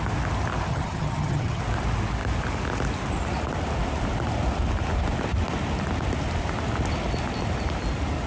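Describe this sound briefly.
Steady rain falling on floodwater and wet grass, with many small raindrop ticks.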